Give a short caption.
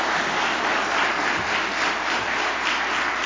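Church congregation applauding.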